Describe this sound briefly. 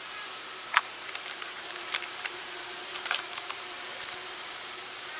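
Clicks and knocks of hard plastic engine-bay parts being handled and pushed into place as the air filter housing and intake duct are refitted by hand. There are a few louder knocks among many light clicks, over a steady faint hiss.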